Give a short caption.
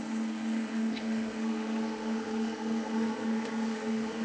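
Zymark RapidTrace SPE workstation modules running their rack scan.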